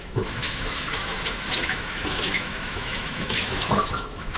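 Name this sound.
water tap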